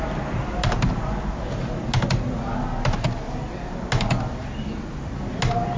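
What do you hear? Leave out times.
About a dozen sharp clicks from a computer keyboard and mouse, scattered and several in quick pairs, over a steady low background noise.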